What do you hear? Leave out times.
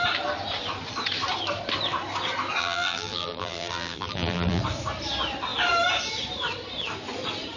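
Chickens clucking again and again in short calls.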